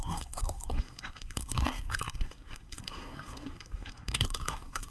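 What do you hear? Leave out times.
Close-miked chewing of crunchy granola mixed into thick yogurt.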